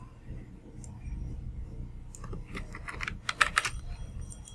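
Typing on a computer keyboard: a few scattered key clicks, then a quick run of keystrokes about halfway through, over a steady low hum.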